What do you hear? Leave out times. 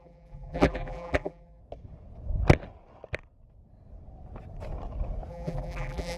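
Sharp cracks and knocks.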